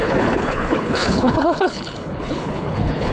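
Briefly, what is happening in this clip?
Steady rush of fast river water close by, with wind buffeting the microphone.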